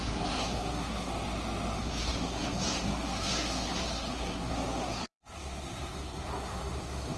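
Perodua Kancil's small three-cylinder engine idling steadily through its newly replaced exhaust muffler. The sound cuts out briefly about four and a half seconds in, returns as a steadier hum, and ends with a sharp click.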